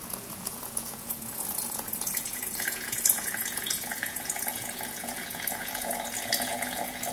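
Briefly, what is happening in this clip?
Hot water poured in a steady stream from a metal kettle onto ground coffee in a paper filter, for pour-over coffee. The pour grows slowly louder as the filter fills.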